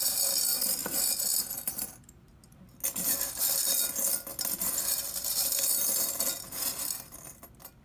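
Small metal charms rattled around inside a glass tumbler, jingling and clinking against the glass. It comes in two bouts with a short break about two seconds in, and dies away near the end.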